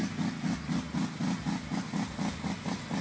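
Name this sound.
ATV engine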